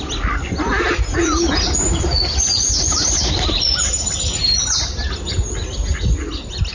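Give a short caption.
Small songbirds singing in repeated runs of quick, high chirps and trills over a steady low background hum. A few short sharp knocks are heard.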